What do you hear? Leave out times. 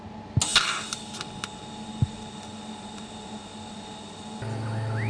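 Electric arc welding as a small bracket is tack-welded on.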